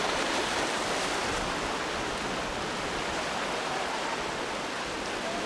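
Steady rushing noise of moving water and waves.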